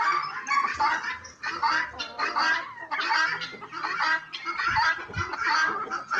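A flock of chickens clucking and calling all at once, many short overlapping calls with no pause, while they feed on scattered grain.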